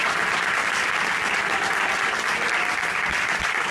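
Audience applauding, a crowd of many hands clapping steadily.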